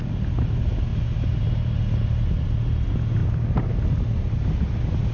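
Motorcycle engine running steadily while riding, a low even hum, with a few faint short clicks.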